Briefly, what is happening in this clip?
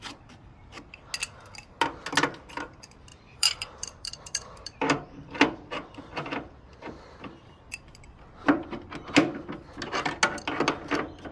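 Adjustable wrench clinking and scraping against the brass flare nuts and service valves of an air-conditioner outdoor unit: irregular sharp metallic clicks and knocks, some in quick clusters.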